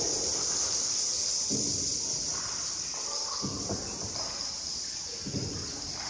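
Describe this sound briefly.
Steady high-pitched chorus of insects.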